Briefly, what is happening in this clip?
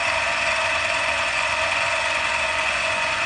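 Two electric linear actuators extending together, their motors and gearing running with a steady whine as they raise a two-stage TV lift. The whine starts suddenly at the outset and holds steady.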